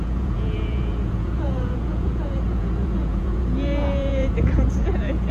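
Steady low running rumble heard from inside a moving passenger vehicle, with quiet voices over it.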